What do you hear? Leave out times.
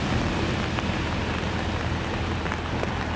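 Freeway traffic on a rain-soaked road: a steady hiss of tyres on wet pavement that swells and eases as cars pass.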